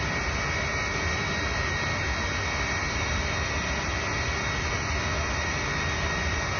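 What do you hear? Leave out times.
Jet truck's jet engine running steadily: a loud, even rush with a high, steady whine.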